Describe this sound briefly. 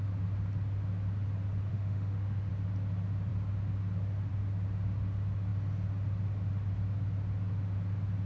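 Steady low hum with a faint hiss over it, unchanging in level throughout.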